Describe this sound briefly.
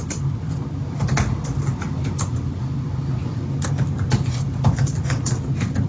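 Typing on a keyboard: irregular runs of sharp key clicks, a word typed and retyped over and over, over a low steady hum.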